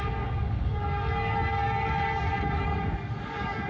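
Diesel freight locomotive's air horn sounding a long, sustained chord as the train approaches a grade crossing, over the low rumble of the oncoming train; the horn eases off briefly about three seconds in.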